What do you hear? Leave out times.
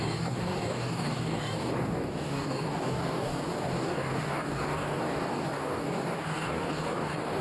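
FPV drone's electric motors and propellers whining steadily on the onboard camera, over a broad rush of wind and prop wash.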